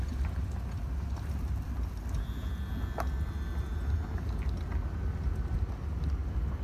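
Steady low rumble of wind buffeting the microphone and road noise from a boat being towed on its trailer behind a pickup truck.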